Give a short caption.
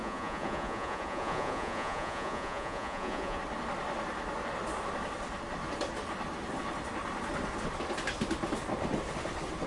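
Passenger express train running along the line: a steady rumble of wheels on rail with occasional clacks.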